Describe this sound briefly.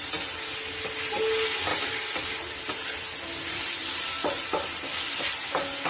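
Chicken pieces sizzling in a stainless steel wok while a wooden spatula stirs and scrapes them.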